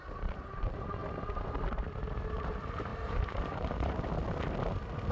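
Vitilan T7 electric fat-tyre bike's 750 W motor at full assist in mode five, giving a steady whine, with wind rushing over the microphone as the bike accelerates toward its top speed of about 29 mph.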